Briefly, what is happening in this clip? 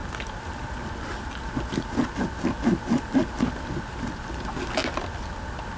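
Table knife and fork cutting a fried roll on a paper plate.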